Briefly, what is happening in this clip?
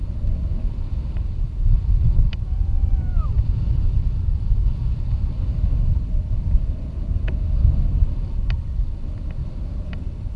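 Wind rushing over an action camera's microphone during a tandem paraglider flight: a loud, gusting low rumble.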